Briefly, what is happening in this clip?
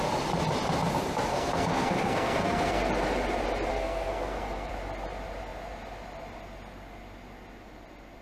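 Network Rail's High Speed Train, a Class 43 diesel power car at each end, passing through at speed.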